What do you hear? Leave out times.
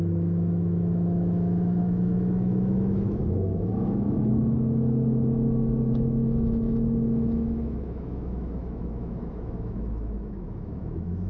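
Bass boat's outboard motor running loud and steady.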